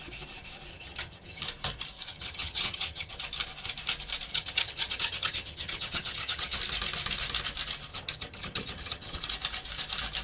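Brisk back-and-forth scrubbing over the switch plate of a BBC Master keyboard with the keycaps off: a steady run of rapid, hissy rubbing strokes, as dirt is cleaned off the keyboard.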